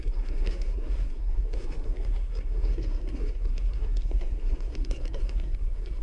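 Toyota Land Cruiser HDJ80 turbo-diesel straight-six running at low speed, heard inside the cab as a steady deep rumble. Scattered knocks and rattles come from the body and suspension over a rough, stony track.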